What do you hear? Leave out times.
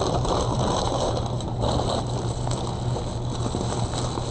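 Bubble wrap crinkling and rustling with small irregular crackles as hands handle a bubble-wrapped package.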